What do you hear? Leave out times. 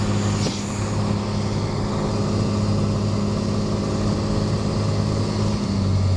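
Cessna 182's piston engine and propeller droning steadily inside the cabin on the approach to land, a constant low hum.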